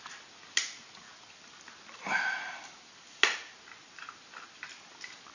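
Soldering-iron tip working on a polyethylene bottle while smearing down melted plastic weld: two sharp clicks about three seconds apart, a short scraping sound between them, and a few light ticks.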